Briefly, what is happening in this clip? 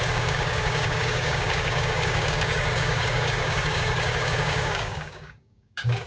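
Kenmore 158.14000 sewing machine stitching at a steady speed.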